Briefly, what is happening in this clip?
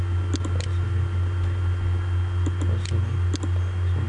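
A steady low electrical hum with faint steady whine tones above it, the kind a computer or microphone line picks up. Over it, computer mouse clicks come at irregular intervals as copies are placed.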